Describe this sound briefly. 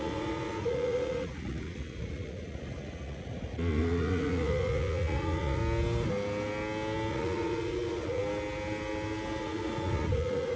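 Yamaha R1's crossplane inline-four, fitted with an Akrapovič titanium exhaust, accelerating hard at high speed. Its note climbs and drops back at each quick upshift.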